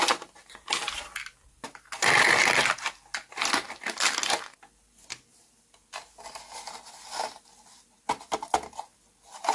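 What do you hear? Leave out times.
Handling of a plastic toy playset: a clear plastic blister tray crinkling and scraping, and small hard plastic furniture pieces and the house shell clicking and knocking together.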